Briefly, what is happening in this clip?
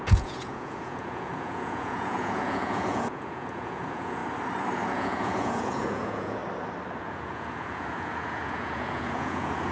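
Road traffic on a busy street, cars passing one after another.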